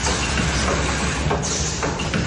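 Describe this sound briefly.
Automatic zipper slider mounting and cutting machine running: a steady hum with repeated short hisses of air from its pneumatic cylinders and quick mechanical clicks, as the vibratory bowl feeder shakes metal sliders along its track.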